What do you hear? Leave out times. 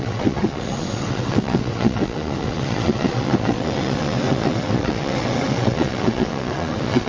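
JR East 209 series 500-subseries electric commuter train pulling away from a station platform.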